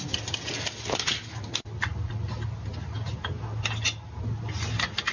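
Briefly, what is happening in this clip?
Glass marbles clattering and clicking against each other and against the toy truck's plastic bed and wooden track pieces, with several louder rattling surges, over a steady low hum.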